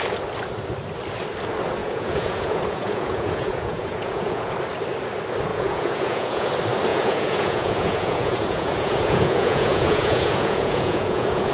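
Choppy sea surging and breaking around rocks, close to the water from a sea kayak's deck, with wind buffeting the microphone. A steady rush that swells a little about nine seconds in.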